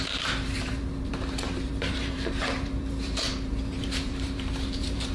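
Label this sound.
cardboard sleeve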